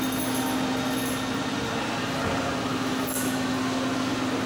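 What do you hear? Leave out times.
Steady mechanical hum over an even hiss, like air conditioning.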